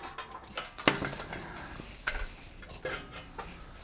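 Charcoal briquettes clattering out of a metal chimney starter into a Petromax Atago's stainless-steel bowl, with scattered metallic clinks and knocks as the last coals tumble and the chimney knocks against the rim.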